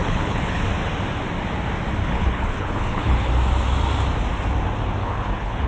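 Town street noise: a steady low rumble of traffic, swelling briefly about three seconds in.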